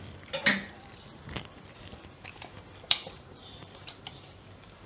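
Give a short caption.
Stainless-steel sieve shaken and tapped against a steel vessel while sifting ground cashew powder: irregular metal knocks and scraping in uneven clusters.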